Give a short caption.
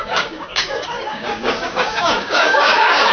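Audience laughing and chuckling at a joke.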